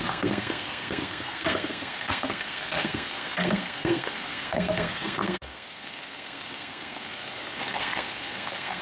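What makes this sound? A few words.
mud, waterfall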